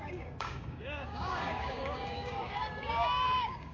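A softball bat striking the ball with one sharp crack about half a second in, followed by spectators' high-pitched shouting and cheering.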